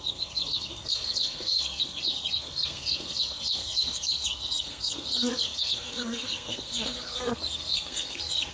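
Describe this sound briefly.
A large brood of baby chicks peeping nonstop, a dense chorus of short, high cheeps that slide downward in pitch.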